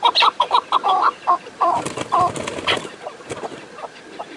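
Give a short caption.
Chukar partridges calling.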